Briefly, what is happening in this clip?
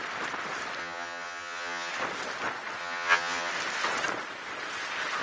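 Steady crackling rush of wind and choppy lake water around reeds.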